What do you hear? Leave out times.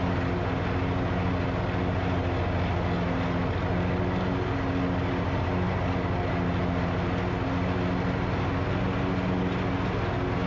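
Zero-turn riding mower (Hustler FasTrak, 54-inch deck) running at full throttle with its blades cutting tall grass: a loud, steady engine drone over the rush of the deck.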